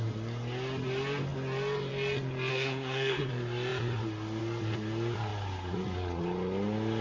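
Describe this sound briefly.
A vehicle engine working through a mud hole. It runs with wavering revs.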